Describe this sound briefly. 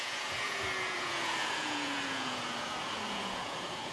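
Shop vacuum running steadily.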